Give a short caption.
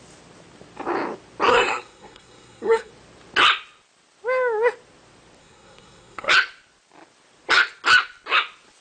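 Chiweenie puppy barking.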